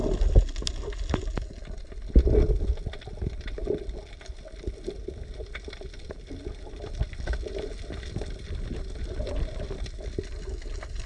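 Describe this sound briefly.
Underwater sound from a camera below the surface: a muffled wash of water with many small clicks and crackles and a low rumble.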